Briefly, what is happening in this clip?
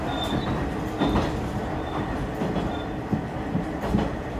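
Tarumi Railway Haimo 330-700 diesel railcar heard from inside the car: the engine drones steadily under power with the running noise of the wheels.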